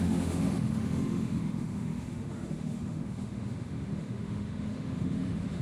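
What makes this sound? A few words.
go-kart engine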